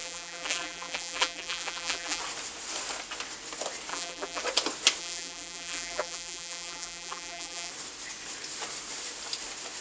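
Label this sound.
hay rustling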